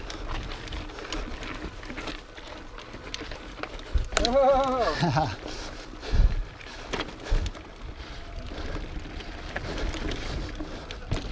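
Mountain bike rolling over rocky dirt singletrack: steady tyre and drivetrain rattle, with a few low thumps a couple of seconds after the middle. A short voice sound, like a brief exclamation, about four and a half seconds in.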